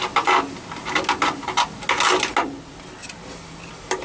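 Small circuit board and wiring being handled and set onto mounting screws inside a metal amplifier chassis: a run of light clicks and rattles, busiest about halfway through.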